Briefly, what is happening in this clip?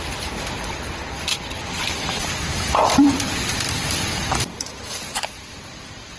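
Ears of maize being snapped off their stalks by hand: a few sharp snaps.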